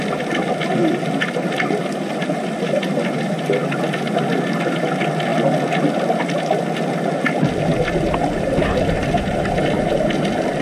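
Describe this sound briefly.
Underwater recording near scuba divers.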